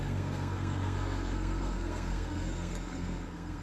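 Steady low background hum that fades slowly, with no distinct handling clicks or knocks.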